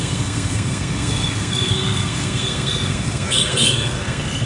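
Steady street traffic noise, a continuous low rumble of passing motor vehicles, with a short high-pitched sound about three and a half seconds in.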